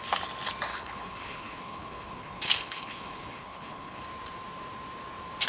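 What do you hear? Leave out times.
Loose plastic Lego pieces clicking and clattering as a hand rummages through the pile and fits pieces together.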